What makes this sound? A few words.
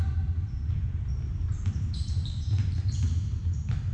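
basketball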